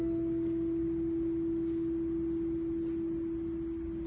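Clarinet holding one long, soft final note, an almost pure tone that fades away near the end.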